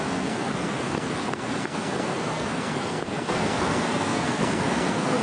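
Swollen mountain river and cascade rushing over rocks: a loud, steady rush of whitewater.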